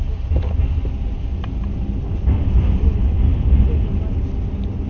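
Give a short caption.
Passenger train running, a steady low rumble heard from inside the carriage.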